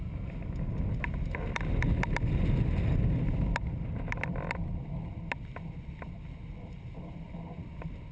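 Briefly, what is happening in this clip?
Wind buffeting the microphone of a camera mounted on a kitesurfing kite in flight: a low rumble that swells and fades several times.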